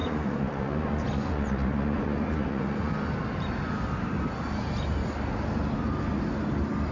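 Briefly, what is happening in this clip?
Steady low rumble of distant engine noise, with faint whining tones that sweep slowly in pitch above it.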